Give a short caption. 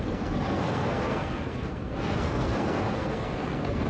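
Small waves washing in and breaking on shoreline rocks.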